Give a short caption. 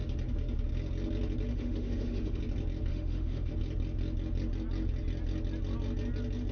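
Vintage race car engine starting.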